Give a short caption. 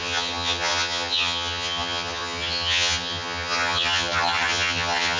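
Hands splashing and water trickling in a shallow stream as duck eggs are washed, with scattered short splashes and clicks throughout.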